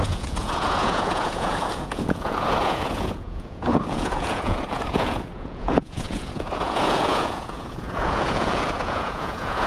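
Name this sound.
skis on snow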